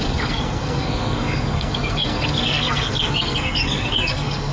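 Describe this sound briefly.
Small wild birds singing, with short chirps and quick trills repeating now and again, over a steady low background rumble.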